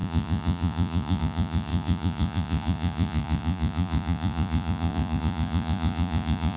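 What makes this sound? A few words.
tractor engine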